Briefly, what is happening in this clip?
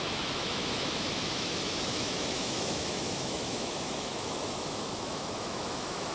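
Ocean surf breaking on a beach.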